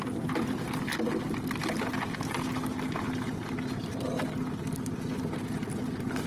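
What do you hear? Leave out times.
Wet small fish, shrimp and weed being handled in a plastic crate, with a plastic bottle knocking and crinkling.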